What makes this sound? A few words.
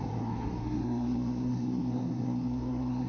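motorcycle engine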